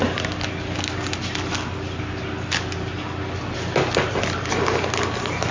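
Crinkle-cut paper shred rustling and crackling as a cat paws through it after a ball toy. The crackles are short and scattered, busier in the second half, over a faint steady hum.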